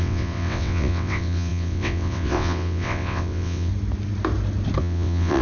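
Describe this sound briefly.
Wooden spoon stirring thick, lumpy batter of flour, eggs, milk and oil in a plastic bowl: soft wet squishing and scraping, with scattered knocks of the spoon against the bowl.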